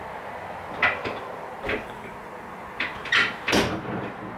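Several short clicks and taps from makeup being handled, with two louder knocks about three seconds in.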